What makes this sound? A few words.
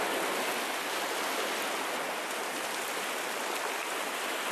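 water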